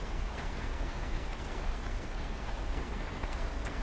Soft Rain Loop
Light rain recorded in England. Distracting drips removed and seamlessly looped.